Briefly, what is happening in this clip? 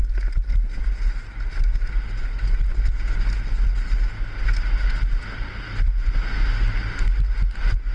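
Mountain bike descending a rough dirt downhill trail, heard through a helmet-mounted GoPro: heavy wind rumble on the microphone with tyre noise and a dense run of rattling knocks from the bike.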